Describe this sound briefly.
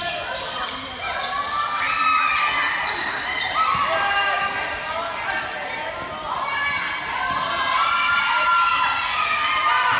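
Basketball being dribbled and bounced on a gym court during a game, with players and spectators calling out and talking throughout, in a large indoor hall.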